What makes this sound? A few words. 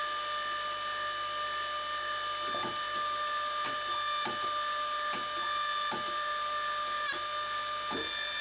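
hydraulic press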